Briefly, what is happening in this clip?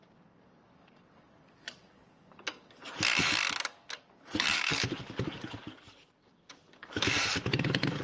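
Dnepr K-650 flat-twin motorcycle engine being kick-started cold after a long lay-up. Two kicks fire briefly.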